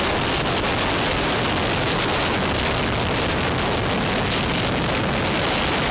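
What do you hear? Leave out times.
Steady, loud rush of wind buffeting the microphone on a moving motorbike, mixed with road noise.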